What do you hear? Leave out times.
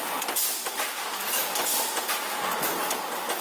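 Sheet-metal press shop din: steady machinery noise with a high whine that fades in and out, and frequent sharp metallic clanks as steel sheets are handled.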